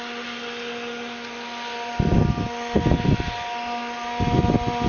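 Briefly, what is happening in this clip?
ebm 24-volt cooling fan from an HP 3561A analyzer running off a bench supply at about 20 volts: a steady hum with the breeze off the blades. With its bearings freshly oiled, the blades are heard more than the bearing.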